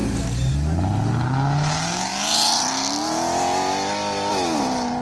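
Maserati GranTurismo MC's V8 accelerating away hard, its pitch climbing for about three and a half seconds, then dropping sharply at an upshift near the end and holding steady.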